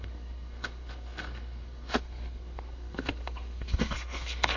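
Spinning Beyblade tops with metal wheels, clicking and scraping as they knock against each other and the cardboard arena sides. Scattered single clicks build into a dense rattle of hits near the end.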